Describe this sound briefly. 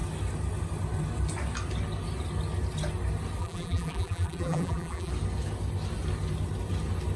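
Water running from a bathroom tap into a sink, with splashing as a baby monkey is washed.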